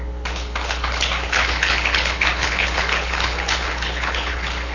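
Congregation applauding, starting about half a second in, strongest in the first couple of seconds and thinning toward the end, over a steady electrical hum.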